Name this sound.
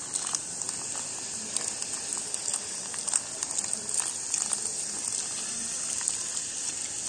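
fizzing soda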